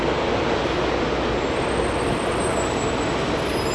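Steady, loud noise of airliner jet engines running around the airport apron, a broad even rumble with no single event standing out.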